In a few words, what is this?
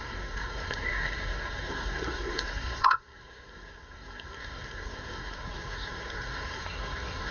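outdoor ambience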